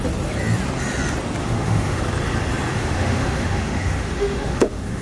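Outdoor ambience of steady vehicle rumble with crows cawing, and one sharp knock near the end as the knife strikes the wooden cutting board.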